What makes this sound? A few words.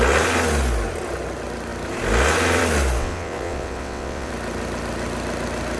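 diesel engine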